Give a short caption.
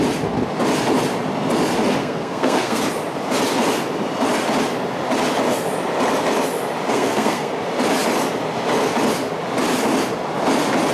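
A high-speed container freight train approaches and runs through the station.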